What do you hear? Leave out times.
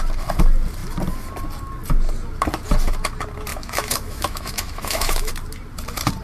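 Foil trading-card packs and cardboard hobby boxes being handled on a table. Irregular crinkling, rustling and tearing of the wrapping, with several dull thumps.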